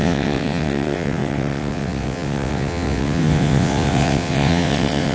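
Road traffic: a motor vehicle's engine running close by, with a steady low hum that grows louder about three and a half seconds in.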